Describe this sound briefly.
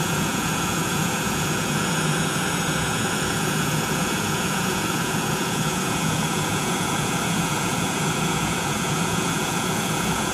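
Homemade gas brazing torch burning with a steady, unbroken rush of flame and gas as it heats a joint for brazing.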